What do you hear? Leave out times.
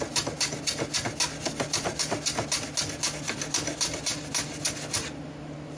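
A small block plane taking rapid short strokes along the edge of a walnut kumiko frame, over a steady low hum.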